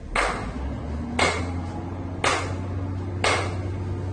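Staple gun fired four times, about one shot a second, fastening pool table cloth as it is stretched over the bed. A low steady hum runs underneath after the first shot.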